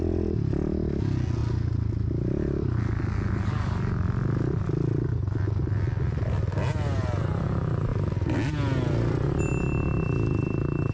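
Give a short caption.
Kawasaki KLX110 pit bike's small single-cylinder four-stroke engine running hard on a dirt trail, revs rising and falling with the throttle, over steady trail clatter.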